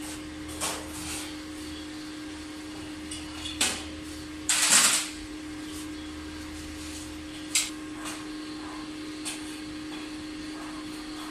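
Scattered knocks and handling sounds of a metal pipe cart frame and a clear side panel being fitted, with one louder scraping rush about four and a half seconds in, over a steady hum.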